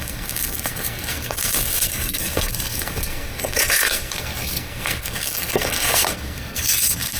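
Foil trading-card packs and a cardboard box being handled and opened: wrappers crinkling and tearing in scattered rustles, the loudest about halfway through, dying down near the end.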